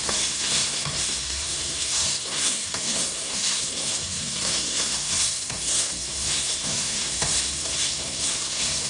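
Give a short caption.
Black beans and corn sizzling in an oiled stainless steel skillet while a wooden slotted spatula stirs them, scraping across the pan in irregular strokes.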